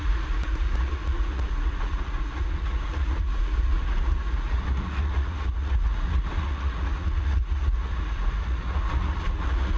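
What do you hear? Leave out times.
Wind buffeting the microphone of a camera on a windsurfing rig while the board sails at speed, with the rush of water along the hull.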